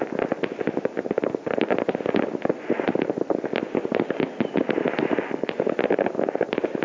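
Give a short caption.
Many fireworks going off at once across a town: a dense, continuous barrage of overlapping bangs, cracks and pops with no pause.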